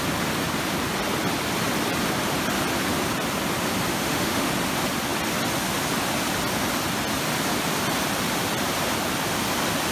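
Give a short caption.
Loud, steady rush of water released from a concrete dam outlet, plunging and churning in white water in the pool below.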